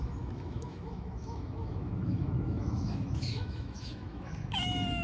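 A cat meows once near the end, a long steady call that falls slightly in pitch, over a low background rumble.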